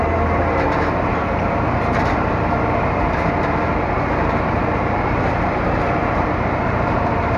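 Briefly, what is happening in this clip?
Zetor 12145 tractor's six-cylinder diesel engine running steadily while pulling a field drag, heard from inside the cab, with a few faint clicks over the drone.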